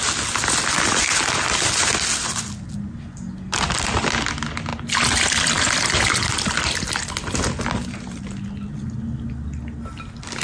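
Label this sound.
food preparation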